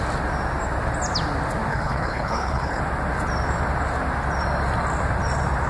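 Outdoor forest ambience: a steady low rushing noise with a few faint high bird chirps.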